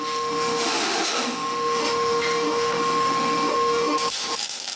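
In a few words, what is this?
welder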